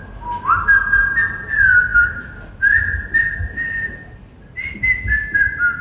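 A person whistling a simple tune: notes slid up into and held, then a few short notes, and near the end a run of notes stepping down in pitch.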